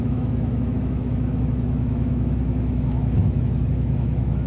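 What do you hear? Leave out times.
Steady engine and tyre noise heard from inside a moving vehicle on the road: an even low drone with a steady hum in it.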